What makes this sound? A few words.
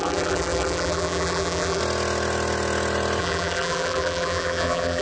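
sprayer engine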